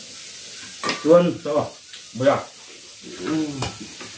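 Short bouts of a man's voice, about a second in and again past the middle, over a steady hiss.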